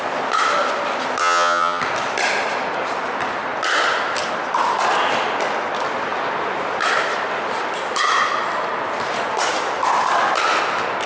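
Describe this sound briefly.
Pickleball paddles striking a hard plastic ball during a rally.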